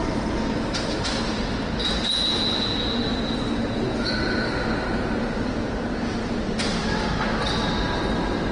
Lille-Centre, Lille, Frankrijk - Central Hall, Palais Des Beaux - Arts
The deafening reverb of the main hall in the Museum of Fine Arts in Lille, France.
It is one of the largest art museums in France and definitely worth a visit. The main source of this noise in this recording is the museum restaurant, located in the hall.
Binaural Recording
Lille, France, 12 August 2016